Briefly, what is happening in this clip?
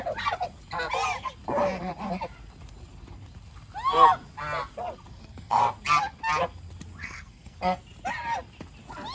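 Domestic geese honking in clusters of short calls.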